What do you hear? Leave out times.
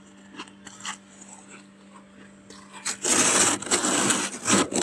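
A spoon scraping and breaking thick freezer frost, in four loud, gritty scrapes with small crackles of ice between them. A steady low hum runs underneath.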